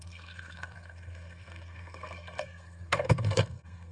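Coffee pouring from a glass carafe into a mug, a steady splashing trickle, followed about three seconds in by a short burst of loud knocks and clatter.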